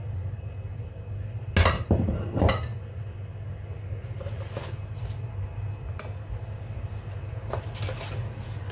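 Two sharp clinking knocks, a little under a second apart, as a bowl is set down on a kitchen counter. Softer taps and rustles follow as dry lasagna sheets are handled and laid in a glass baking dish, over a steady low hum.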